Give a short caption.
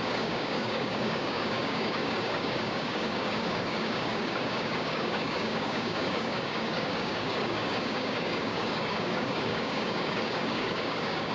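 Heidelberg SORMZ two-colour offset press running at production speed: a loud, steady mechanical clatter of rollers, grippers and sheet feed.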